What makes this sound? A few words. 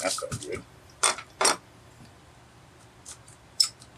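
hand tools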